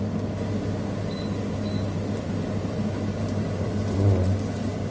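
Minced beef, carrot and garlic frying in butter in a non-stick pan: a steady sizzle over a constant low hum, with a spatula stirring the mince about four seconds in.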